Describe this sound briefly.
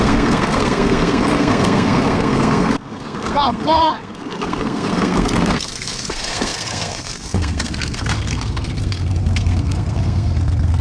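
Rolling rattle and rumble from a Razor drift trike's wheels on pavement as a husky pulls it along.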